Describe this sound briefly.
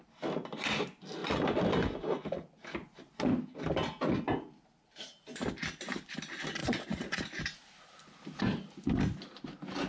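Hand ratchet wrench clicking as bolts are tightened during reassembly of ATV plastic body panels and rack, mixed with knocks and rattles of the plastic being fitted.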